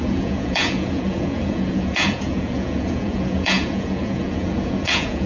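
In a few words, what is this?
metronome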